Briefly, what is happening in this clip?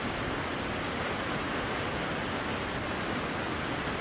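Kegon Falls, a tall waterfall plunging into its basin, making a steady, dense rush of falling water.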